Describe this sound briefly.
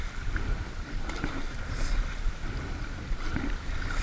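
Rowing eight under way at a steady rate of about 28 strokes a minute.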